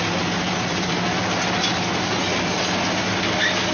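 Lindner Urraco 95 DK mobile shredder running and shredding scrap metal: a steady engine hum under a continuous dense clatter and grinding of metal, with a few faint metallic squeals.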